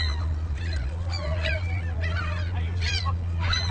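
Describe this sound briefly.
A flock of gulls calling, many short overlapping squawks and cries, over a steady low rumble.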